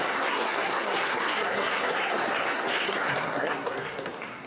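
Audience applauding: a dense run of hand-clapping that thins out and fades over the last second or so.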